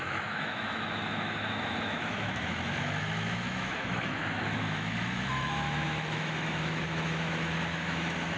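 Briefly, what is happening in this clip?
Diesel engines of a Landini Atlantis DT85 tractor and a Mitsubishi Fuso dump truck running under heavy load as the tractor works to free the truck stuck in mud. The engine pitch rises and falls several times as they rev.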